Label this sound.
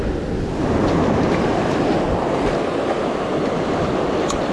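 surf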